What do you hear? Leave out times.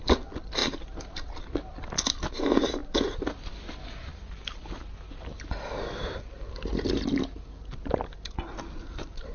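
Close-up eating sounds.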